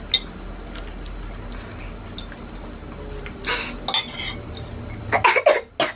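A woman coughing in short sharp bursts, hardest about five and a half seconds in, from the burn of a very spicy sauce she is eating. A fork clinks lightly against the bowl.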